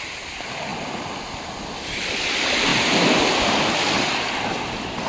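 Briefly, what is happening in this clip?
Small sea waves breaking and washing up a pebble beach.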